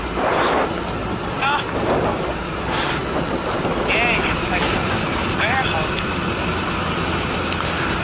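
Steady wind and road noise from a Honda ST1300 Pan European motorcycle riding at moderate speed, picked up by the rider's helmet microphone, with a few brief surges of wind.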